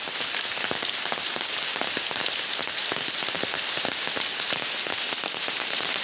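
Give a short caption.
Steady rain falling on bamboo foliage: a dense patter of many sharp individual drops over an even hiss.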